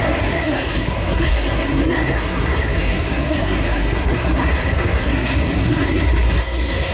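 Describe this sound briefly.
CSX freight train's autorack cars rolling past with a heavy low rumble and steady wheel squeal as the train takes the crossover from track one to track two.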